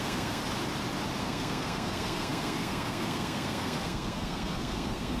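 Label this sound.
ocean surf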